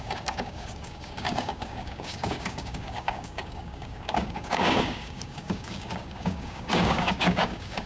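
A plastic shroud behind a Ford Focus ST's grille being worked loose and pulled out by hand: a run of plastic clicks, knocks and scraping, louder about halfway through and again near the end.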